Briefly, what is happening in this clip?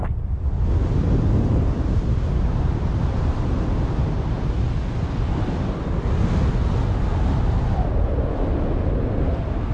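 Wind rushing over the microphone of a paraglider pilot's camera in flight: loud, continuous airflow noise, heaviest in the low rumble and rising and falling a little as the air gusts.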